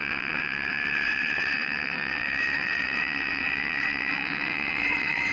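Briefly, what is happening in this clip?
Twin-engine jet airliner coming in to land: its engines make a steady rushing noise with a whine that climbs slowly in pitch throughout.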